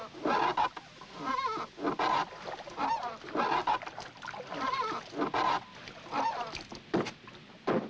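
A run of short honking animal calls, one or two a second, with a single sharp knock about six and a half seconds in.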